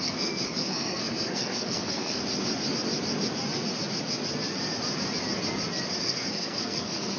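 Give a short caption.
Beach ambience recording: a steady wash of surf under a high, rapidly pulsing insect chirring.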